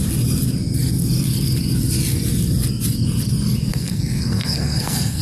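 Outdoor field ambience in a harvested rice paddy: a faint, steady high insect drone over a low rumble, with two short clicks about four seconds in.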